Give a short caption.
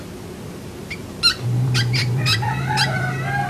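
Domestic cat with a baby rat, making drawn-out, wavering mewing calls.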